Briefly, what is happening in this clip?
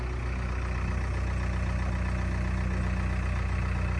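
JCB 3DX backhoe loader's diesel engine idling just after starting.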